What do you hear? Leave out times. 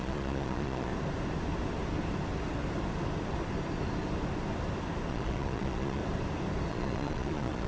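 Steady background rumble and hiss.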